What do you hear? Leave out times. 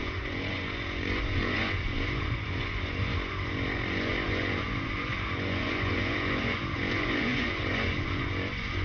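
Dirt bike engine running under way, its pitch rising and falling with the throttle, over a steady low wind rumble on the handlebar-mounted camera. Several sharp knocks and rattles from the bike going over bumps.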